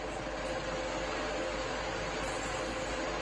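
A steady, loud rushing noise with a faint hum running through it. It starts abruptly and holds even, like a machine or fan running close by.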